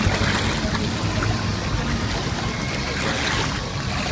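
Motorboat's outboard engine running steadily as a low hum, with water rushing under the hull.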